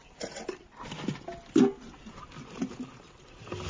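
Live small catfish slapping and flopping on a plastic tarp as they are tipped out of an aluminium pot, with rustling plastic and a sharp knock a little under two seconds in.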